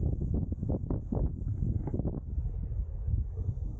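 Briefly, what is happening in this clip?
Wind buffeting the camera microphone, a dense low rumble.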